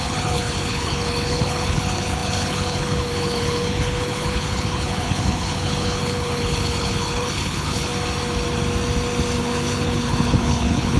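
Liebherr 944 crawler excavator working as it digs: a steady diesel engine rumble with a steady whine over it. It grows louder and more uneven near the end as the full bucket is lifted.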